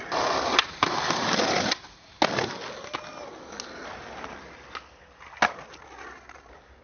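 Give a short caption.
Skateboard wheels rolling on concrete.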